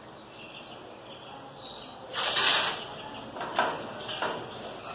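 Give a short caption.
Adhesive tape being pulled off its roll and pressed along a metal pickup tailgate.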